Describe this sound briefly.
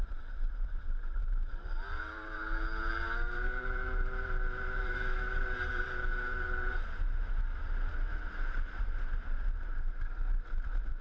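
Peugeot Speedfight 2 scooter's two-stroke engine under way.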